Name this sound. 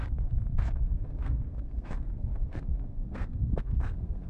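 footsteps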